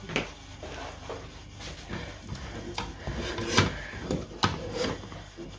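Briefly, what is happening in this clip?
Wooden spatula scraping and folding thick ube halaya paste around a non-stick pan in irregular strokes.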